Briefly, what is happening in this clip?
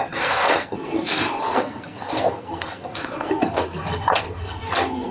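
Close-miked eating: a man chewing a mouthful of curry rice.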